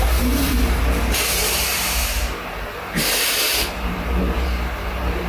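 Heavy, hard breathing of a man winded from single-leg step-ups to failure: about three forceful breaths, the loudest about three seconds in, over a low steady hum.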